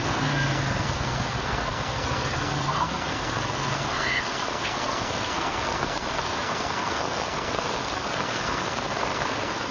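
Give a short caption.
Heavy rain pouring onto a street, a steady hiss of water on pavement and roofs.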